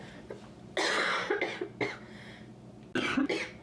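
A young woman coughing, about five short coughs spread over a few seconds.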